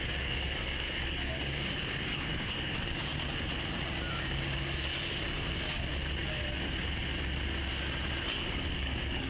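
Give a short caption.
DE24 diesel locomotive's engine running with a deep steady hum that steps up and down in pitch a couple of times, under a steady high-pitched hiss.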